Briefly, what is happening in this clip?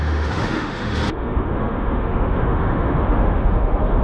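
Honda CG Titan 160 motorcycle with a single-cylinder four-stroke engine, approaching on a muddy dirt road and riding through puddles.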